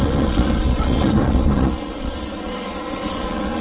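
Scale radio-controlled Piper Cub (L-4) flying overhead, its engine and propeller giving a steady drone. A heavy low rumble covers the first two seconds and stops abruptly, leaving the drone on its own.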